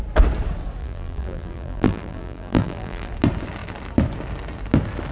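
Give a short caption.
Aerial firework shells going off.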